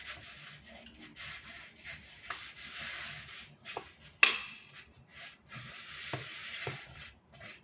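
A utensil scraping around the inside of a cooking pot in repeated strokes, with one sharp ringing clink against the pot about halfway through.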